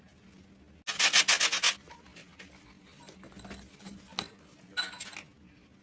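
Metal hand tools scraping and digging damp casting sand away from a freshly cast lead piece. A loud gritty rasp starts suddenly about half a second in and lasts under a second. Quieter scraping follows, with a few light clicks of tool on metal and another short rasp about four and a half seconds in.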